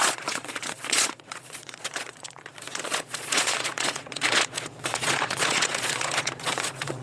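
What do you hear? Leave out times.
A USPS mailer envelope being crumpled and torn open by hand: irregular crinkling and ripping.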